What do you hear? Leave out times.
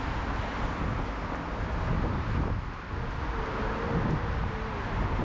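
A runner's footsteps in running shoes on city pavement.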